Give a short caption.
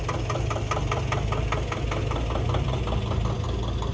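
An engine running steadily with a fast, even knocking beat over a low hum.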